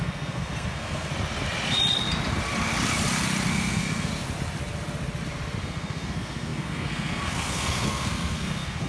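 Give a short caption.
Street traffic heard from a moving vehicle: a steady low engine-and-road rumble.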